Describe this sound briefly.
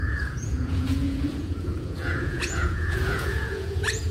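Harsh animal calls, short and repeated in three bursts of several calls each, over a faint steady low tone.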